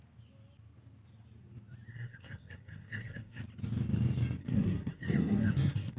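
A bird calls in runs of short repeated chirps. From about three and a half seconds in, a louder low rumbling noise with scattered clicks takes over.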